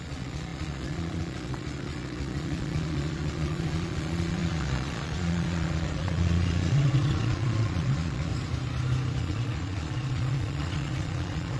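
An engine running steadily, growing somewhat louder about halfway through.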